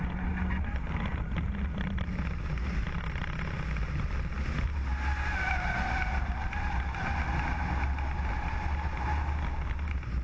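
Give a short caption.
BMW drift car driven hard through slides, its engine running at high revs, with tyre squeal in several long stretches as it drifts. A steady low rumble of wind buffets the outside-mounted microphone.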